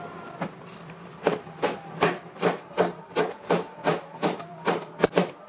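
A Chinese cleaver chopping a red chilli into rings on a bamboo cutting board, its blade knocking on the wood. The strikes come in a steady run of about three a second from a second in, after a single cut near the start.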